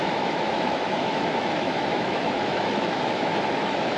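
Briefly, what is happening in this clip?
Water of the Mastallone river flowing, a steady, unbroken rush with no single splash standing out.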